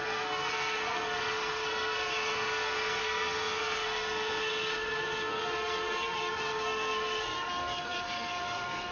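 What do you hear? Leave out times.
Traffic noise made of several vehicle horns honking at once.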